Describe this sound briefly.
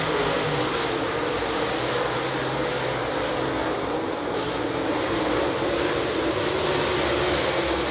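Dirt late model race cars' V8 engines running together around a dirt track, their pitch wavering as they circulate.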